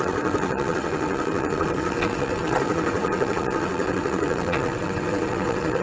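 Electric motor of a drilling machine running steadily with an even hum, with a few faint ticks, while the hole depth is set for drilling.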